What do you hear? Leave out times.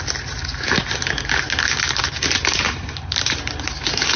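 Clear plastic tool-kit bag crinkling in the hands as items are pulled out of it, in uneven clusters of crackles.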